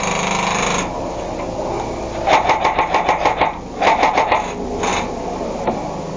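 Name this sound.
gun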